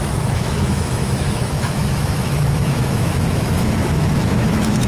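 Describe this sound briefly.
Steady low rumble of interstate traffic.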